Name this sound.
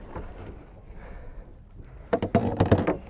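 handling noise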